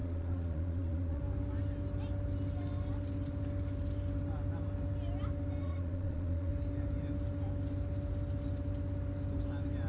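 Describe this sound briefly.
Inside a Grand Central diesel passenger train running at speed: a steady low rumble of wheels on rail and running gear, with a constant hum from the traction equipment. Faint voices come through in places.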